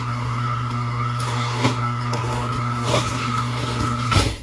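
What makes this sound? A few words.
electric hoist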